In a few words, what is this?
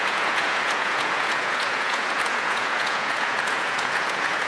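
applause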